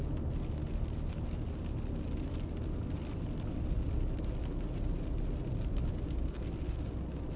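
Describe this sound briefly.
Rain hitting a car's windshield and roof, heard from inside the cabin as many small drop hits over the steady low rumble of the car driving on a wet road.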